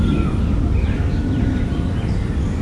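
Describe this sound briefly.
Oriental magpie robin giving scattered short whistled notes and chirps.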